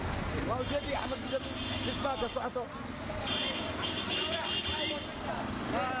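Auto-rickshaws passing on a street, their small engines running under people talking. About three and a half seconds in, a high steady tone comes in for about a second and a half.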